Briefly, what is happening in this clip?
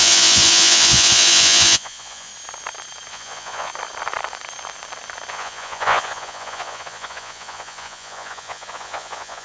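Angle grinder with a thin cutoff disc cutting through thick-walled steel pipe: a loud, steady, high hiss of the disc biting the metal.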